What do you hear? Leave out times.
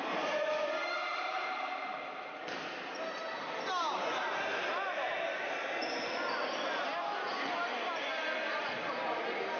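Indoor futsal game in a large, echoing sports hall: continuous overlapping shouts and chatter from players and spectators, with ball bounces and shoe squeaks on the court floor.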